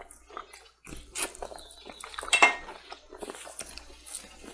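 Close-miked eating: biting and chewing of braised meat, with scattered sharp clicks and clinks of utensils against a dish, the loudest about two and a half seconds in.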